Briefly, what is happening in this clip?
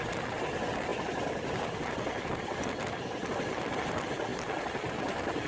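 Passenger train running at speed, heard from inside a carriage: a steady rumble and rattle of wheels on the rails.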